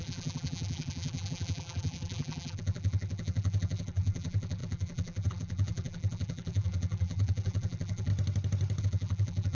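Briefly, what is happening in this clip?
Modenas Kriss-100's small single-cylinder four-stroke engine idling steadily, freshly reassembled after a gearbox repair.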